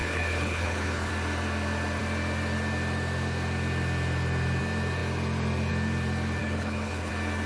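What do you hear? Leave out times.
A 1960 Hoover Convertible Model 31 upright vacuum cleaner running steadily while vacuuming: a deep motor-and-fan hum with a thin, steady high whine above it. The lower hum shifts slightly now and then.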